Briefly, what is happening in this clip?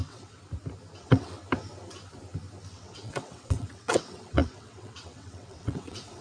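Computer keyboard typing: irregular keystrokes in short runs, with pauses between them.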